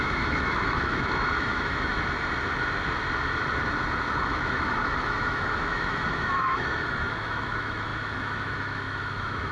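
Kawasaki Ninja 300 parallel-twin engine running on the move, with steady wind rush, easing off as the bike slows in traffic. A short high chirp sounds about six and a half seconds in.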